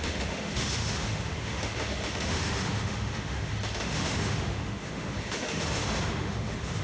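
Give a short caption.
Empty intermodal freight cars rolling past close by.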